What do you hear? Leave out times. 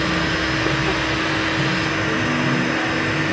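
Steady whirring hum of a running fan-driven machine: an even hiss with one constant low droning tone, unchanging throughout.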